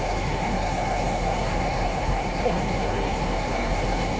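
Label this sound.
sander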